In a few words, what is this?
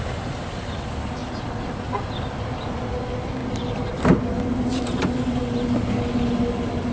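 outdoor ambience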